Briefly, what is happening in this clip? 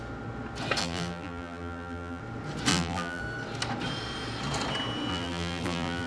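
Diebold ATM's check-deposit mechanism taking in and processing a check. There are a couple of clunks.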